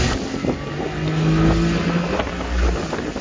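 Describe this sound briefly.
Outboard motor driving a small fiberglass fishing boat through choppy sea, with water rushing along the hull and wind on the microphone. The hull slaps down on waves several times.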